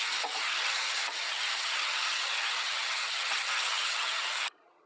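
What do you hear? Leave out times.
Pork ribs sizzling loudly in a stainless steel pan as bean paste, cooking wine and soy sauce are stirred in.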